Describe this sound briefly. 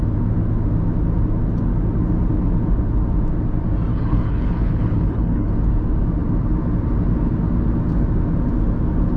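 Car driving along, a steady low rumble of engine and road noise.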